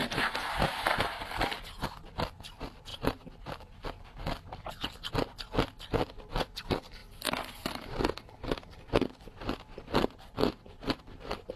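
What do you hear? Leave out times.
Crushed ice being bitten and chewed, an irregular run of sharp crunches.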